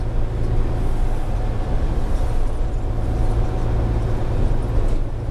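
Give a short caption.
Scania R410 truck's six-cylinder diesel engine running steadily on the move, a low even drone with road noise.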